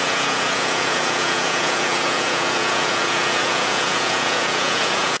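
A vehicle engine idling steadily with a dense, even hum. The sound breaks off abruptly about five seconds in and carries on a little quieter.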